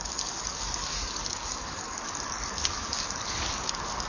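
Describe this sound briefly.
Water hissing from a garden hose spray nozzle and pattering onto a bed of sand, wetting it down.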